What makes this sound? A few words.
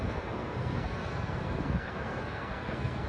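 engine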